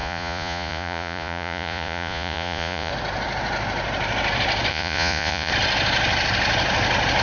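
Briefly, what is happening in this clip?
Class 47 diesel-electric locomotive's Sulzer twin-bank V12 engine working as the locomotive approaches and passes. It grows louder to a peak past the midpoint.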